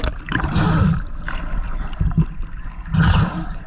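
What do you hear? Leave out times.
Sea water splashing and gurgling around an action camera held at the surface by a swimmer.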